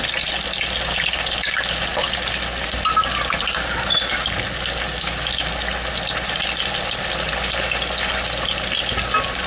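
Salmon croquettes frying in hot vegetable oil in a cast-iron skillet: a steady sizzle with many scattered pops and crackles as the patties are turned over with a metal spatula.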